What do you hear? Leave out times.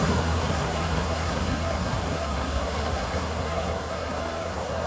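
A snow groomer passing close by, its engine running steadily as it pulls a trail-grooming drag over the snow.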